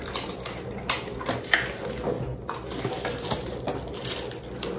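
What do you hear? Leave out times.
Light rustling and crinkling of paper and foil party decorations being handled, with scattered small clicks and taps.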